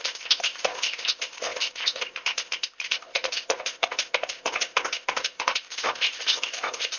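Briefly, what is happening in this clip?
Plastic cups clapped, tapped and slammed on wooden school desks together with hand claps, several players at once doing a cup-percussion rhythm.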